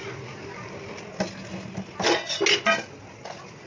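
A steel ladle clinking against a kadhai: a light tap about one and a half seconds in, then three sharp, ringing metal strikes in quick succession a little past two seconds in.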